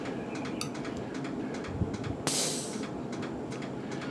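Small clicks and rattles of a pressure gauge's hose and fittings being handled, then a short hiss of air a little after two seconds in.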